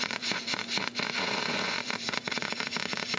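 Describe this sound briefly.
MIG arc welding: a steady, dense crackle and sizzle of the welding arc as a weld bead is laid on a steel plate, over a low steady hum.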